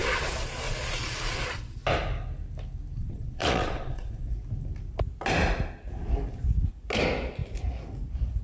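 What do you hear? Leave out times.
Roof work on plywood sheathing: a stretch of steady rushing noise.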